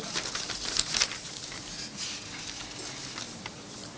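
Sheets of paper rustling and being shuffled in the hands close to a table microphone: a string of soft, short crackles, over a faint steady room hum.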